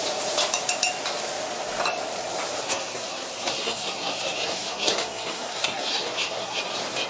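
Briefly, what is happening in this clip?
Metal wok ladle scraping and clinking against a steel wok as egg fried rice is stir-fried, with many irregular clinks over a steady sizzle and the rush of the gas burner.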